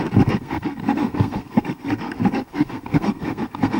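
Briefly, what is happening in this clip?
Steady rough rumbling from wind and jostling on a running action camera's microphone.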